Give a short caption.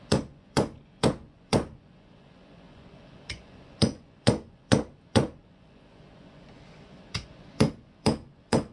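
Claw hammer striking a steel punch set against the stator of an antique Westinghouse fan motor, beating the tight stator out of its housing a little at a time around its rim.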